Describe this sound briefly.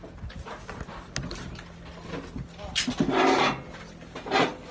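Bolt-action rifle being loaded, its bolt worked and closed with sharp metallic clicks.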